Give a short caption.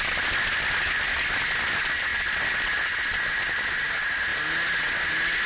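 Snowmobile riding at speed, heard from the rider's camera: a steady rushing noise of wind on the microphone and the running sled.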